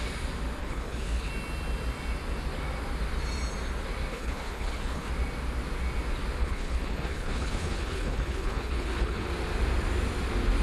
Dongshan Station, Yilan County - In the station platform
In the station platform, Environmental sounds of the station, Station broadcast messages, Train arrived, Binaural recordings, Zoom H4n+ Soundman OKM II